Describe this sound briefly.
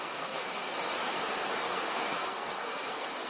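Bottling and packaging line running.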